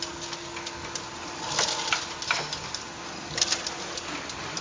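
Automatic blister cartoning machine running: a steady hum under a mechanical clatter, with clusters of sharp clicks a few times as its parts cycle.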